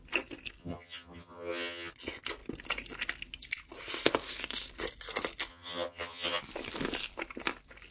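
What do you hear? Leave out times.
Close-miked biting and chewing of crispy fried chicken: dense crunching of the breaded crust.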